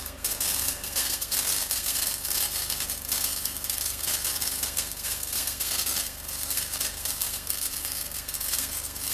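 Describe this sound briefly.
Wire-feed (MIG) welder tacking and seam-welding a steel window frame into a shipping container's steel wall: a steady, dense arc crackle.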